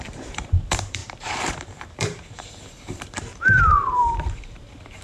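Soft crinkling and small clicks of plastic as a trading card is slid into a penny sleeve and a rigid top loader. A little past halfway comes one short whistle that falls in pitch, the loudest sound here.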